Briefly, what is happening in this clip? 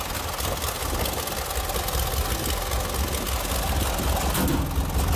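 Murray riding mower's twin-cylinder engine starting.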